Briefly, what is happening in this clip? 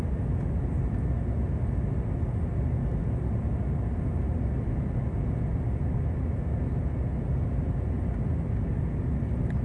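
Steady, loud cabin noise of an Airbus A350 on approach: the rumble of airflow and the Rolls-Royce Trent XWB engines heard from a seat by the wing.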